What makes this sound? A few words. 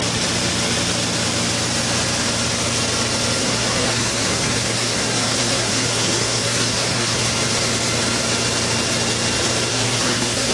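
propeller aircraft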